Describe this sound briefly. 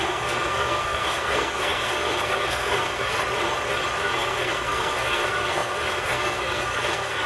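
Machine spindle turning a counterbore cutter into a Mopar 452 cylinder head, cutting the pocket for a new valve seat insert. The machine and cut make a steady, unchanging noise with a few faint held tones.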